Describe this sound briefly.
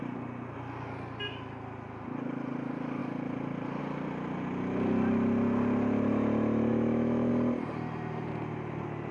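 Bajaj Pulsar F250's single-cylinder engine under way, accelerating through the gears.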